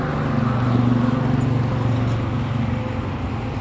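Low engine hum of a motor vehicle on a wet street, swelling about a second in and easing off over the next two seconds.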